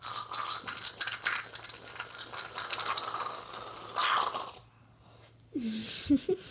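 Aerosol can of whipped cream spraying into the mouth with a crackling hiss for about four and a half seconds, ending in a louder burst. After it, a brief muffled voice sound and a thump.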